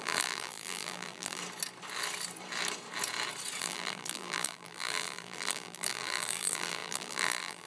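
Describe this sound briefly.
Foley Belsaw SF1000 automatic saw sharpener running.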